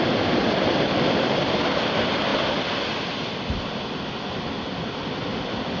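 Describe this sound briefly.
Ocean surf breaking.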